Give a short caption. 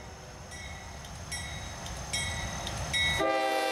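CSX freight train's diesel locomotive sounding its multi-chime air horn in four blasts, long, long, shorter, long: the standard grade-crossing signal. After the last blast the rumble and wheel noise of the passing train grow steadily louder.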